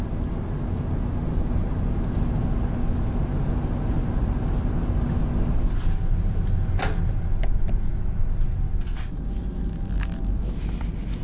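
Low, uneven rumbling on a large car ferry's open deck, with a steady machinery hum under it that stops about halfway. Several sharp clicks and knocks come in the second half.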